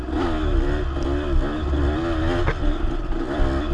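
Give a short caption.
Dirt bike engine revving up and down over and over as the throttle is worked, under a low rumble, with scattered clatter and knocks from the bike over rough ground.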